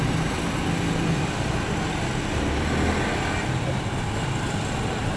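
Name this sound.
traffic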